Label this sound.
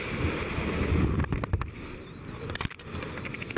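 wind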